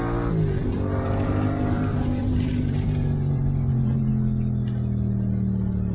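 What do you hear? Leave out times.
Yamaha MT-07's 689 cc parallel-twin through a full Mivv aftermarket exhaust, heard on the move with wind noise.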